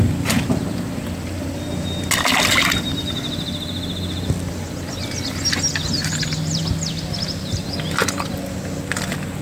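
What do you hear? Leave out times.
Dip net working in a fish holding tank: water sloshing and a few sharp knocks from the net frame and flopping fish.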